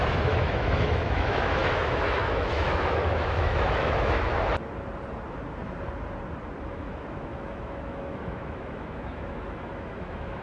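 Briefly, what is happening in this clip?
Jet airliner engine noise.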